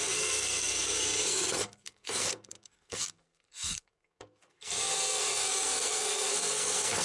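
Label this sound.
drill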